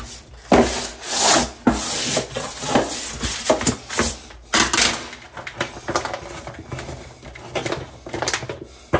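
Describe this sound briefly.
York peel-and-stick wallpaper being handled and rubbed against the wall under a sink: irregular crinkling and rubbing with scattered light knocks.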